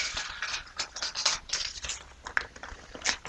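Paper name slips rustling and crinkling as a hand picks through them in a bowl held aloft. Faint, irregular rustles and scratches.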